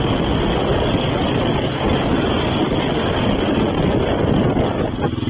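ATV engine running while riding, mostly buried under loud, dense rushing noise on the camera's microphone. The sound cuts off abruptly to silence near the end.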